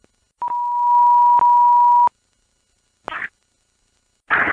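Fire radio channel giving a steady one-pitch beep tone lasting a bit under two seconds, then two brief bursts of radio static as transmissions key up and drop.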